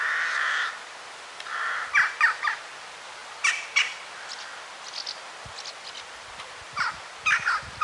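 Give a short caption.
Birds calling: a string of short calls, some in quick pairs.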